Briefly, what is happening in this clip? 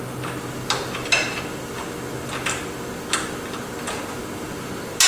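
Sharp metal knocks and clanks of hand tools working on bolts under a motorcycle's frame, each ringing briefly. They come in clusters.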